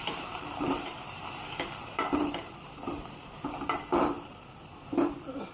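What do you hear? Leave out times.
Raw chicken pieces being stirred into fried onions in an aluminium pot, with irregular knocks and scrapes of the utensil against the metal.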